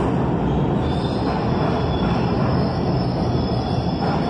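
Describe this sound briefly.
New York City subway train of R62 cars running into the station, with a steady heavy rumble of wheels on rail.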